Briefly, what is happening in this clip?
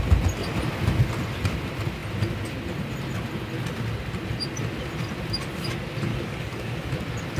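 OO gauge model Class 60 diesel locomotive and its rake of scrap wagons running past on the track.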